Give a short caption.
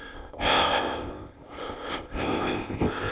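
A man breathing hard and out of breath from exertion: two long, heavy breaths.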